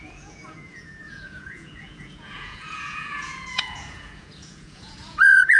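White-rumped shama singing: a faint falling whistle and soft chattering notes, then, about a second and a half before the end, a loud, rapid run of quick rising and falling whistled notes.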